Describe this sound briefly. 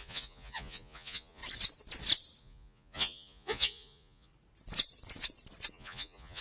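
Forest squirrel (tupai) call played as a hunting lure.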